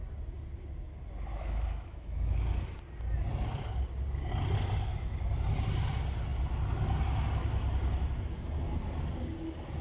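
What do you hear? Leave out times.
Class 37 diesel locomotives, English Electric V12 engines, running past over a level crossing.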